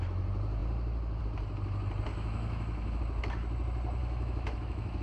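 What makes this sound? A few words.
motorcycle engine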